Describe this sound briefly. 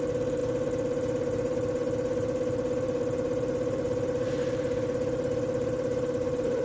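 NTS300 common rail injector test bench running, its motor and high-pressure pump giving a steady machine hum with a strong constant tone.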